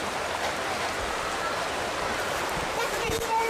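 Shallow stream rushing over rocks, a steady hiss of moving water. A voice comes in briefly near the end.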